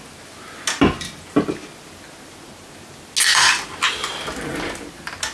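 A few light knocks from handling, then an aluminium beer can cracked open by its ring-pull about three and a half seconds in: a sharp pop and hiss of escaping gas, trailing off in about a second of softer hiss.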